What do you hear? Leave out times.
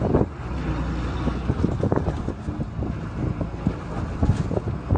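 Engine and road noise heard from inside a moving vehicle: a steady engine hum that shifts in pitch as the speed changes, with frequent knocks and rattles.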